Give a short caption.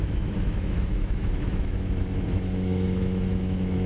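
Sport motorcycle engine running under way at a steady cruising speed, with road and wind noise.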